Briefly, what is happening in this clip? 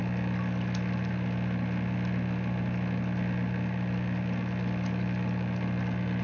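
Test tank's pump motor running, a steady low hum that does not change.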